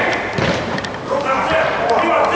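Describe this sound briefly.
Players' shouts and calls across a large indoor football hall, with several sharp thuds of a football being kicked.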